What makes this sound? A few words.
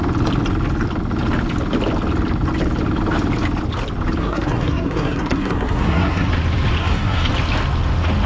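outboard motor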